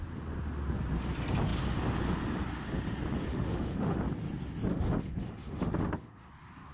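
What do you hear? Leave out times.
Wind buffeting a phone's microphone while it moves along a street.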